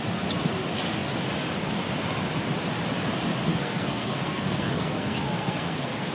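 Steady outdoor ambient noise: an even wash of open-air background sound with a couple of faint ticks about half a second in and no single distinct source standing out.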